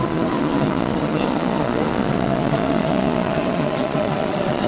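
Electric commuter train running at the platform: a loud, steady rumble of wheels on rail under the whine of its traction motors, one tone of which slowly falls in pitch in the second half.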